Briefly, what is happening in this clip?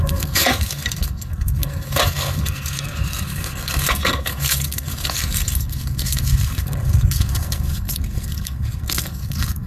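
Log campfire crackling, with a handful of sharp pops spread through, over a steady low rumble. Small handling sounds come from a knife cutting a foil-wrapped potato and an onion being peeled.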